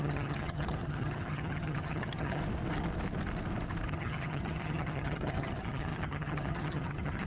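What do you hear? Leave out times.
Sunn enduro mountain bike rolling down a loose gravel track: the tyres crunch and crackle steadily over the stones, with many small clicks and rattles from the bike over a low rumble.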